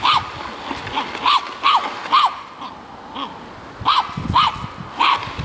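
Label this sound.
dog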